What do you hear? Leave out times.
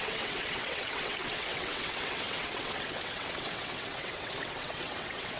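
Rainwater runoff spilling over a stone ledge in a small cascade and rushing across rocks: a steady splashing rush of water that swells slightly now and then.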